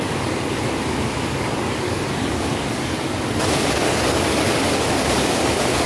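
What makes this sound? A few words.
stream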